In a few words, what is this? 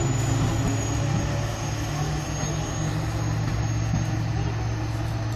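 train engine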